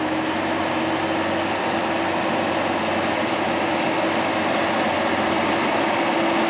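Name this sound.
truck engine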